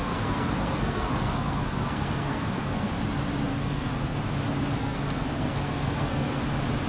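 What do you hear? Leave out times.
Steady rushing of wind and rain over a flooded street, with cars driving through the floodwater and their tyres throwing up spray.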